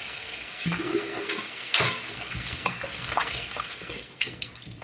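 Kitchen tap running into a stainless steel sink full of oranges, with splashing and a few sharp knocks, the loudest about one and two seconds in, as the fruit is rinsed and moved about in the water.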